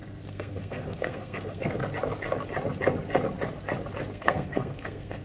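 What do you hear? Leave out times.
Wire whisk stirring a thick whole-wheat flour and milk batter in a stainless steel bowl.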